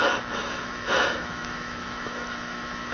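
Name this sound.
crying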